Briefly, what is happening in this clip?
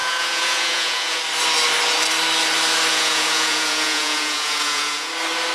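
A few light clicks of handling.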